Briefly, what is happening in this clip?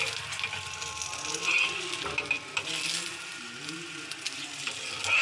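A wheat-flour pudla sizzling in oil on an iron tawa, with a flat metal spatula scraping and clinking against the pan again and again as it is pressed and turned.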